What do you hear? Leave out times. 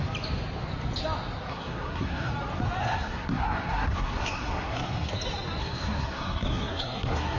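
Basketball game in a large echoing gymnasium: a ball bouncing on the wooden court, with players' and spectators' voices throughout.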